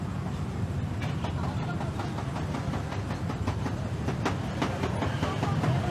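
Busy outdoor background noise: a steady low rumble with a fast, uneven run of sharp clicks that starts about a second in.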